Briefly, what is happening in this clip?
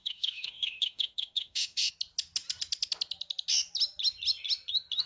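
Long-tailed shrike (cendet) singing non-stop: a rapid chatter of short high chirps and whistled notes, full of phrases mimicked from other birds.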